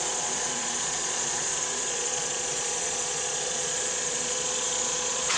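Clarke EZ8 drum floor sander running, its electric motor and sanding drum giving a loud steady whine and rush, with a brief louder rush just before the end. The sander is in working order.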